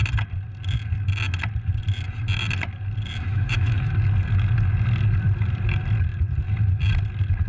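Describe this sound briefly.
Wind buffeting the microphone and tyre noise on asphalt as a road bicycle rolls along, a loud steady low rumble throughout.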